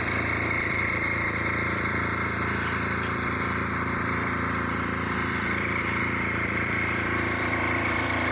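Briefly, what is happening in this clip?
Small portable generator engine running steadily at a constant speed.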